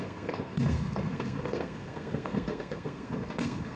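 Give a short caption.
Distant aerial fireworks going off: a scatter of pops and bangs.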